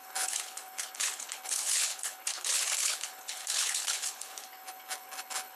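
Crisp chocolate bar crunching as it is bitten and chewed: a run of irregular crisp crackles, loudest around one and a half to two and a half seconds in and thinning out near the end.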